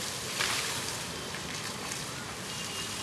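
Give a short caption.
Water from a garden hose spraying and splattering while an elephant is hosed down.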